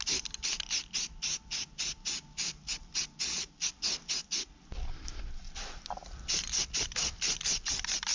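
Aerosol spray-paint can hissing in rapid short bursts, about three to four a second, as semi-gloss white paint is misted on. There is a brief pause a little past the middle, and the bursts come faster after it.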